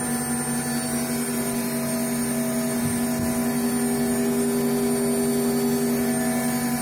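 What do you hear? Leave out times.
Electrolux front-loading washing machine running with a steady hum.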